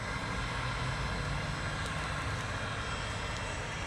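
Electric hot-air charcoal starter with its fan on, blowing a steady rush of air with a faint whine into charcoal briquettes to light them.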